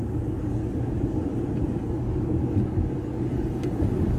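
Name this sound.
car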